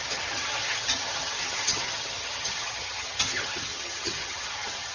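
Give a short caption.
Pork pieces sizzling as they fry in a wok over a wood fire, with scattered clicks and scrapes of a metal spatula against the pan.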